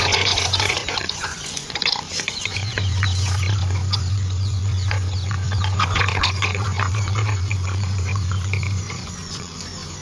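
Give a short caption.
Toy tractor and loaded trolley rolling over gritty dirt, its small wheels crackling and clicking on grit and pebbles.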